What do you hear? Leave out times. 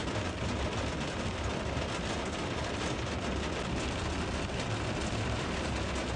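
Extremely heavy rain pounding steadily on a truck, heard from inside the cab, with the vehicle's rumble and water spraying up as it drives through floodwater.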